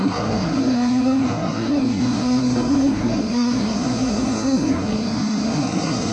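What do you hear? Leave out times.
Rally car engine at full throttle, heard from inside the car, accelerating through the gears.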